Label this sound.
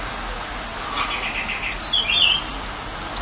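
bird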